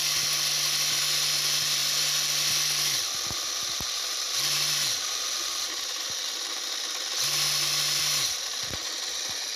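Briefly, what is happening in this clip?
Braun Nizo 801 macro Super 8 camera's motor and film transport running with a steady mechanical whirr. It gets louder.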